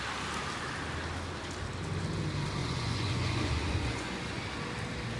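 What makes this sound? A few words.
road traffic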